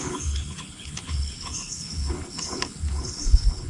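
Insects trilling in a high buzz that comes and goes, over soft low thuds about once a second, with a few sharp clicks from handling a plastic solar camping lantern.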